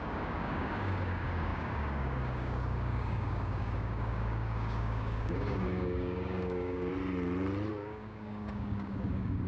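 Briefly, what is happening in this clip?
Supercar engines revving and accelerating past in city traffic, the engine note rising and falling in several pulls, over a steady road-noise background.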